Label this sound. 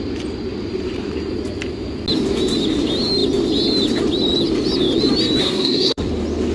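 pigeon squab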